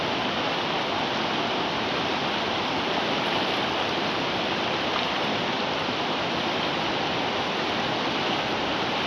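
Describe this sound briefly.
Steady rush of a fast, swollen river pouring over and around boulders, the water rising in spate.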